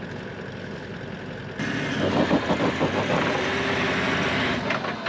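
Toyota LandCruiser 79 engine running at idle, then about one and a half seconds in much louder and rougher as it works to drive the vehicle and its caravan out of soft sand where they are bogged.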